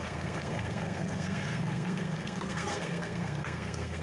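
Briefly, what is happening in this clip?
Sarson ka saag bubbling and sizzling in oil in a steel kadhai, with a ladle stirring and a few sharp clicks of metal against the pan.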